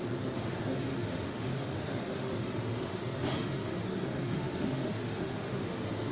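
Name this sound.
room ambience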